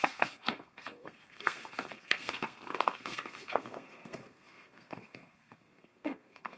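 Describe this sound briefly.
A paper page of a picture book being turned by hand.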